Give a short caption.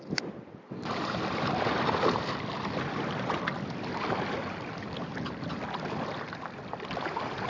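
Wind over the lake with small wind-driven waves lapping against a rocky bank.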